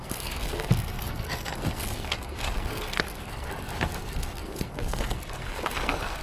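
Small waves slapping against a bass boat's hull over a low wind rumble, with scattered irregular knocks and clicks; the loudest knock comes right at the start.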